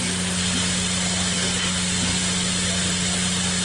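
LNER Gresley A4 Pacific steam locomotive 60019 Bittern standing with steam hissing steadily, over a steady low hum.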